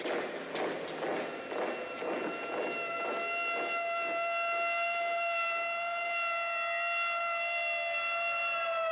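A siren sounding one steady, held tone that swells in over a pulsing thud of about two beats a second, then winds down, falling in pitch near the end.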